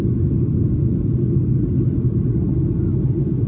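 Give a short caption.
Cabin noise inside a Boeing 737-800 airliner in flight, heard from a window seat behind the wing: a steady, loud, deep rumble of airflow and the CFM56-7B turbofan engines, with only a faint hiss above it.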